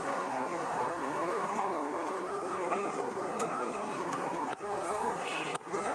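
R32 subway car running at speed through a tunnel, heard from inside the car: a steady loud rumble of wheels on rail with occasional light clicks. The noise cuts out for an instant twice near the end.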